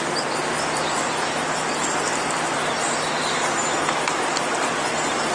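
Outdoor ambience: a steady hiss with faint, scattered bird chirps, and a single sharp click about four seconds in.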